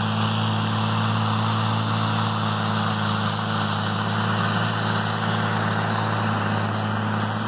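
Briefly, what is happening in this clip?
Tigercat 720E wheeled feller buncher's diesel engine running steadily at working revs.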